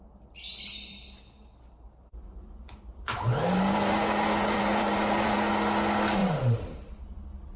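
Handheld hair dryer switched on and off by a self-powered wireless wall switch: a click about three seconds in, then the motor spins up and runs with a steady rush of air for about three seconds before cutting off and winding down. A short scraping hiss about half a second in.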